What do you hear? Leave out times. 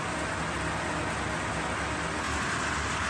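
Plastic film washing line machinery running steadily.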